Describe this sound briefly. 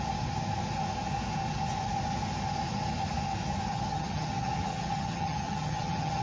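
Flex-shaft rotary carving tool running steadily with a constant high whine, its small bit grinding into a basswood hummingbird wing.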